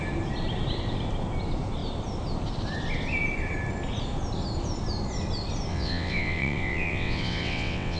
Ленинский район, Московская область, Россия - Noise pollution.
Sony ECM-MS2 --> Marantz PMD-661 mod --> RX3(Declip, Limiter, Gain).
Vidnoye, Moskovskaya oblast, Russia, 21 April 2014